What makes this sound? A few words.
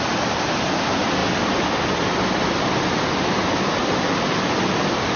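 waterfall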